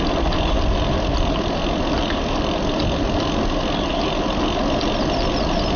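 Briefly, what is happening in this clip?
Wind rumbling on the microphone and bicycle tyres rolling along a trail, steady.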